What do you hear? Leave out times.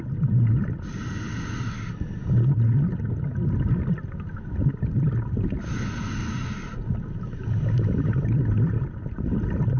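Scuba regulator breathing underwater.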